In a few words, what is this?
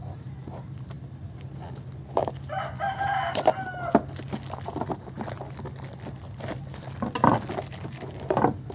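rooster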